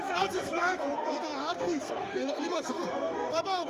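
A man speaking loudly and close to the microphone over the chatter of a crowd of protesters.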